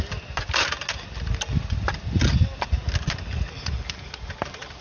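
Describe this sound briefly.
Wood campfire crackling and popping under a pan of stew, with many sharp pops scattered over a low rumble of the flames.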